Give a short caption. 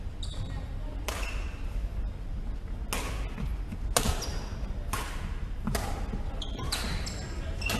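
Badminton racket strikes on a shuttlecock.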